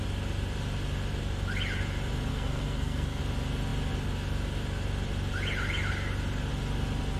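Engine of an engine-driven high-pressure drain-cleaning jetter, run in single-engine mode, running steadily before the water jet starts, with a short rise in pitch near the end.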